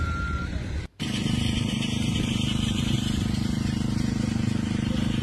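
A heavy vehicle's reversing alarm beeps over engine noise. After a brief dropout about half a second in, a steady engine hum follows.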